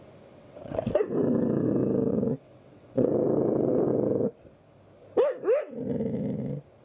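Pit bull puppy growling in three long rumbles, the last one opening with two short sharp barks. This is the growl she gives to demand petting.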